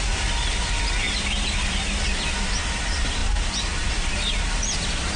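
Open-air field ambience: a low steady rumble with scattered short, high bird chirps.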